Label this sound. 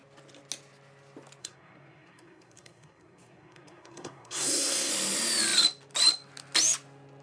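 cordless drill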